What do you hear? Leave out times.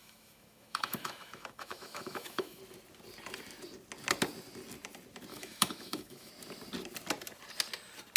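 Screwdriver backing out two small screws from the plastic trim of a refrigerator door's water dispenser: a run of light clicks and ticks.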